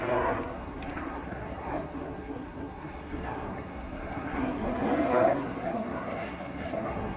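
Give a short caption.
A steady low engine drone, with voices talking in the background.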